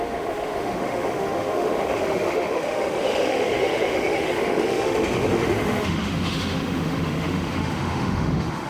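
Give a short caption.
Excavator's diesel engine running steadily at idle, a continuous heavy hum with a thin steady whine over it.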